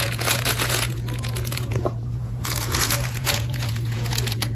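Plush fried-egg toy crinkling and rustling as a mini Australian Shepherd puppy chews and paws at it, in an irregular run of small crackles that pauses for about half a second around two seconds in.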